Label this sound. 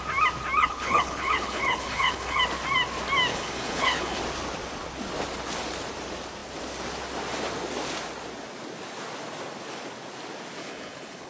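ocean waves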